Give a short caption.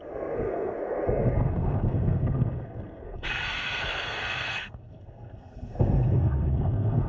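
Scuba diver breathing through a regulator underwater.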